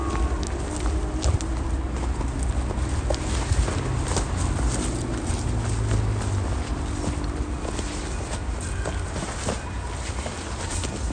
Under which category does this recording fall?
Sound effects > Natural elements and explosions